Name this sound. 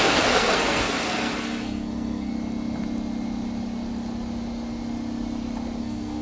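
electric locomotive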